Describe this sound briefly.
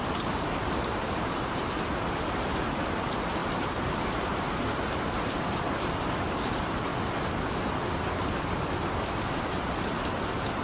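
Steady rain: an even hiss with many small, sharp drop ticks scattered through it.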